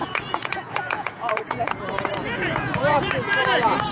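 Scattered hand claps from a few spectators, sharp and irregular, several a second, with faint distant shouting from the pitch.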